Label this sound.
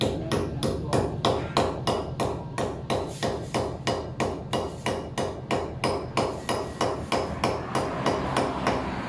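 hammer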